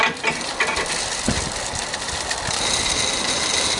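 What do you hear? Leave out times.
Bentonite hole-plug chips poured from a paper bag down a well casing to seal a monitoring well. First a run of sharp clicks and rattles as the chips start to fall and the bag is handled.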